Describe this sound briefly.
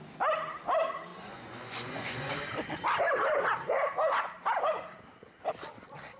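A dog barking.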